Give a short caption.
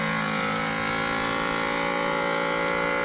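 Ziploc vacuum sealer's pump motor running with a steady hum as it draws the air out of a bag of raw chicken.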